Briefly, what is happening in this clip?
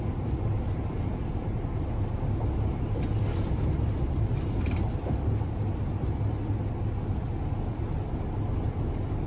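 Semi-truck's engine and road noise heard inside the cab while driving on the highway.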